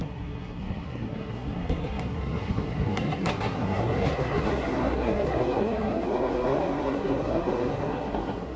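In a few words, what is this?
train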